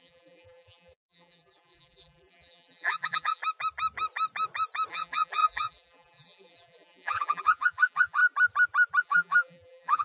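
Zebra dove calling: three bouts of quick, evenly repeated staccato cooing notes, about five a second, each bout lasting two to three seconds.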